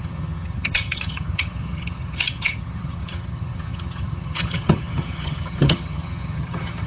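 Pittsburgh automatic wire stripper's jaws and spring mechanism clicking and snapping as it is worked and handled, in a few short clusters of sharp clicks. A heavier knock comes near the end.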